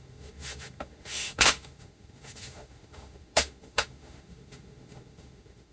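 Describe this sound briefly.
The plastic bottom cover of a Lenovo Ideapad 330-17IKB laptop clicking into place as it is pressed down around its edge. There are a few sharp clicks.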